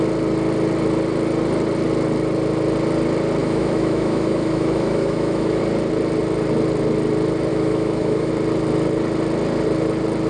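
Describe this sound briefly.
Briggs & Stratton Classic single-cylinder engine on a push mower, running steadily at one constant speed, an even unchanging drone. It runs smoothly, the sign of a mower now running well.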